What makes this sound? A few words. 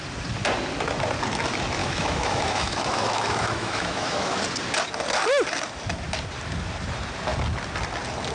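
skateboard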